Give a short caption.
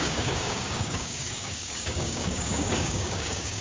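Rockslide: large boulders and rubble sliding and tumbling down a slope, a loud, steady rushing noise of grinding rock with a high hiss.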